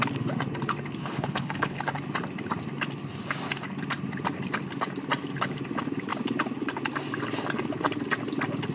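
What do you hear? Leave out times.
A large dog eating wet food from a stainless-steel bowl: continuous wet chewing and lapping with many quick clicks of teeth and tongue against the food and the metal bowl, over a low steady hum.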